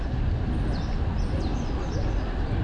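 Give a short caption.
Steady rushing of wind over the microphone of a camera riding on a moving bicycle, with low rumble from the ride.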